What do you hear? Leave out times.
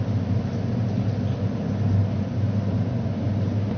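Chopped onions frying in oil in an aluminium kadai, stirred with a metal spatula, over a steady low rumble.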